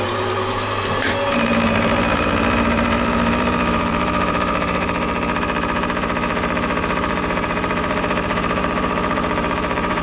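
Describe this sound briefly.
Bench milling machine cutting the edge of an aluminium plate. The spindle whine rises as it comes up to speed.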